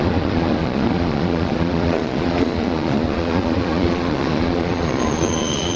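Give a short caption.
060-DA (LDE2100) diesel-electric locomotive with a Sulzer engine running steadily as it approaches hauling passenger coaches.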